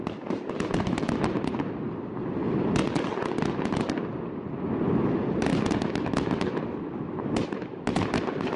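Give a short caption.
Aerial fireworks display.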